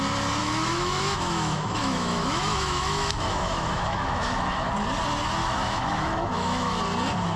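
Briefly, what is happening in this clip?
Drift car engine revving up and down repeatedly under hard throttle, with tyres squealing as they spin and slide, heard from inside the roll-caged cabin.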